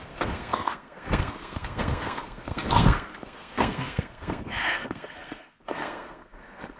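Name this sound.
wind noise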